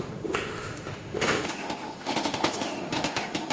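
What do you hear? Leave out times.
Two people eating rice with their hands from steel plates: chewing and mouth noises with scattered light clicks and taps of fingers and food against the metal plates.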